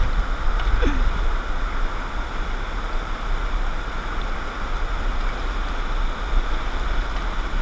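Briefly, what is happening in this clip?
Steady rush of shallow, muddy river rapids around a kayak, with a low rumble underneath and a few faint knocks.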